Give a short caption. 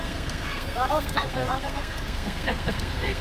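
Voices talking in short bursts.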